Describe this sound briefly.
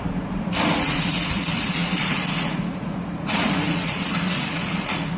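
Electric arc welding on a dump truck's steel door.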